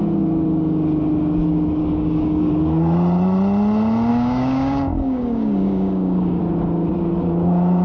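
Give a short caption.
Engine of a track-day vehicle being driven hard round a circuit. The pitch climbs steadily under acceleration and falls away for long stretches when slowing for corners, with sudden steps in pitch at gear changes.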